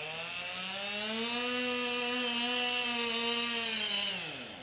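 Chainsaw revving up, running at high speed for a couple of seconds, then its pitch falling back as the throttle is released near the end.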